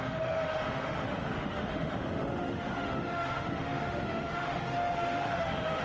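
CLAAS Talos 240 tractor's diesel engine running steadily under load as its front blade pushes soil, with a faint steady whine over the engine.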